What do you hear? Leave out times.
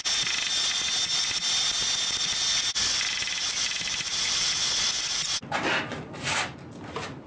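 Hand hammer striking a glowing-hot steel bar on an anvil.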